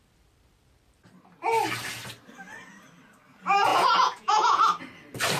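Water poured from a cup splashing over a baby in a bathtub, and the baby laughing in high bursts between the pours. It all starts about a second in.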